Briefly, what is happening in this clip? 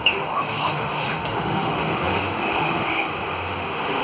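Twenty-eight parrots (Australian ringneck parrots) feeding and chattering with short, soft, scattered chirps. A couple of sharp clicks stand out early on.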